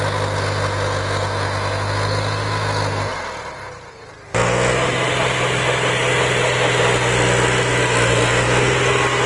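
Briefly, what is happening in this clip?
John Deere 5050D tractor's three-cylinder diesel engine running steadily under load while it drives a rotary tiller through the soil.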